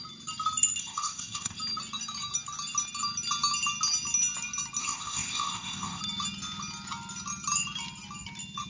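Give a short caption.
A herd of goats feeding on leafy cut branches.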